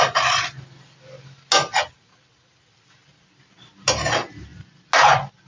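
A metal utensil scraping and clattering in a nonstick frying pan as beef and vegetables are stirred and tossed. It comes in about five short bursts with quiet gaps between them.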